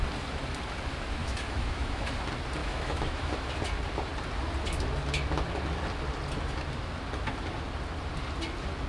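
Heavy rain falling steadily, a continuous hiss with scattered sharper ticks of drops hitting close by.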